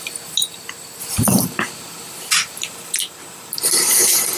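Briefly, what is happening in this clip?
Small metal gunsmithing parts and a hex nut driver handled on a rubber bench mat: scattered light clicks and taps.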